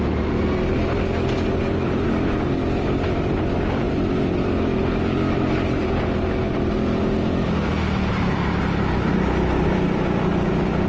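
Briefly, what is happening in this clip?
Indoor rental go-kart's motor running flat out around the track, heard from the driver's seat, its pitch rising and falling as the kart speeds up on the straights and slows for corners.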